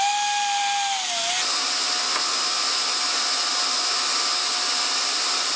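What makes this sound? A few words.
miter saw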